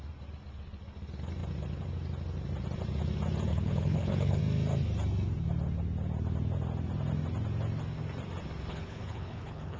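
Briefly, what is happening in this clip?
Street traffic at an intersection.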